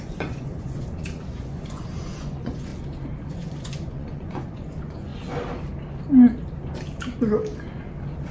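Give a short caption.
People eating with their hands from plates: small clicks and wet mouth sounds of mixing rice and chewing, with a few short hums of enjoyment.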